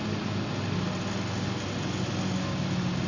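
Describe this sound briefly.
Woodworking machinery running with a steady hum.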